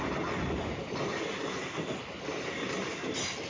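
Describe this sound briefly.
An LNER Azuma passenger train passing at speed.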